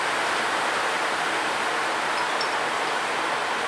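Steady, even hiss of heavy rain falling outside.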